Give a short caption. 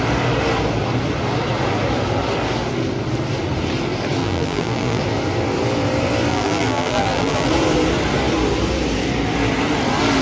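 Dirt-track race car engines running laps around a clay oval. The pack makes a continuous din that swells and wavers as cars pass close.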